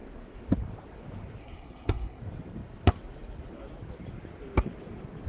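A volleyball being struck by hand four times, each hit a sharp slap, as it is passed back and forth. The third hit is the loudest.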